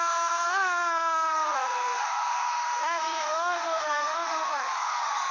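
A man's voice holding long, drawn-out shouted notes in two long stretches with a short break about two seconds in, over steady stadium crowd noise.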